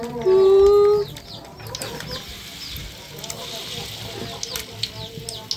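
Chickens calling: one held call about half a second in, then faint short chirps, over the faint hiss of dough frying in oil.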